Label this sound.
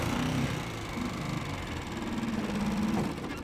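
outboard motor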